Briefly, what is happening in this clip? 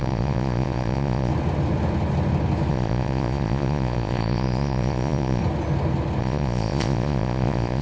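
Cabin sound of a 2011 NABI 40-SFW transit bus with its Cummins ISL9 diesel engine running steadily.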